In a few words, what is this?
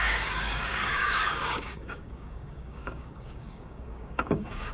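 hand plane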